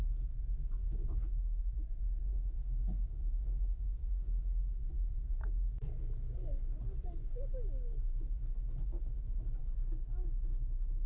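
Inside the cabin of a Mahindra off-roader driving over a rough dirt track: a loud, steady low rumble from the engine and the bumpy ground, with a few sharp knocks as the vehicle jolts.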